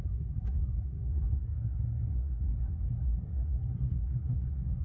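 Cessna 402C's twin turbocharged Continental flat-six piston engines and propellers running steadily while the plane moves on the ground, heard from inside the cabin as a loud, even drone with a steady hum on top.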